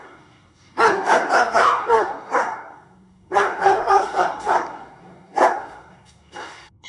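Dog barking in quick runs of several barks with short pauses between them.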